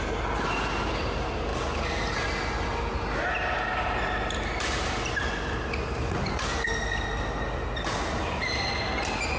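Badminton rally: rackets smack the shuttlecock several times, with short high squeaks of shoes on the court mats, echoing in a large hall where several games are being played.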